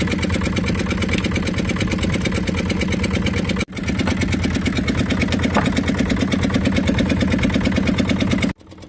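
Fishing boat's engine running steadily with an even, fast chug. It breaks off sharply for a moment about three and a half seconds in, and again near the end.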